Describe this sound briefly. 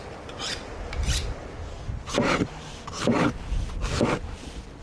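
Large kitchen knife slicing a yellow bell pepper on a wooden cutting board.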